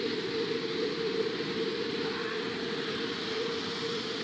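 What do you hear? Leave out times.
Muddy flood torrent rushing past, a steady, dense rumbling noise of churning water and debris.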